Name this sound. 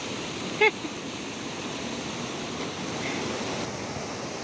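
waterfall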